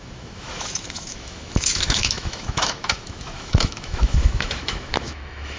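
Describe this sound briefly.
A bunch of keys jangling, with a run of sharp knocks and clicks.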